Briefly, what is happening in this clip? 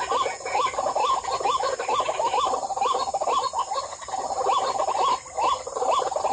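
White-breasted waterhen (ruak-ruak) calling.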